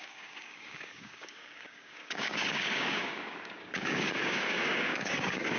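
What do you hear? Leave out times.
Ground firework fountains lit one after another.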